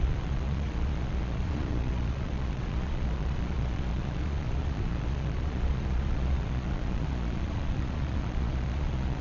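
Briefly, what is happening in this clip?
Iguazu Falls, water pouring down: a loud, steady rush of falling water.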